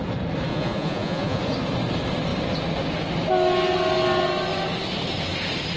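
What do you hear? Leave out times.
Indian Railways diesel locomotive hauling a container freight train past close by.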